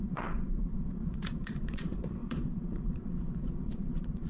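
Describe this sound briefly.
Scattered light clicks and taps of small reel parts being handled as a shim washer is fitted into a fishing reel's handle knob to take up play.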